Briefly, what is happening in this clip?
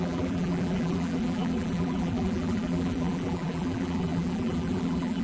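Indian Railways electric locomotive moving slowly past at close range on flooded track. It gives a steady machinery hum with a low tone and a fainter higher whine, and grows slowly louder as it draws alongside.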